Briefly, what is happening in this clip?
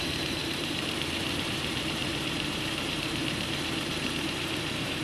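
Antique General Electric belt-drive refrigeration unit running: the electric motor turning the open-drive compressor through its belt and flywheel pulley, a steady, even mechanical hum.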